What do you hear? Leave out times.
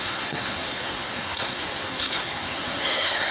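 Ultra Natura fiberglass-handled hand hatchet splitting small kindling on a stump chopping block: a string of about ten sharp, separate wooden chops and knocks.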